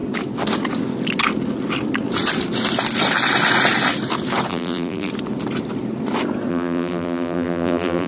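Wet mud and plant stems being worked by hand: irregular crunching and crackling, with a louder cluster of crunches about two and a half to four seconds in, over a steady low background drone.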